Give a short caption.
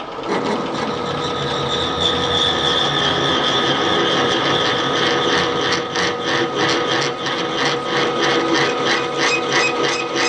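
Milling machine spindle driving a 12 mm left-hand twist drill, cutting slowly into a seized stainless-steel stud, with a steady whine and a fast, even ticking as long curls of swarf come away.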